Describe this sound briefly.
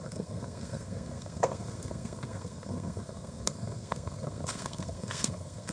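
Canvas-and-rubber plimsolls burning in a fireplace grate.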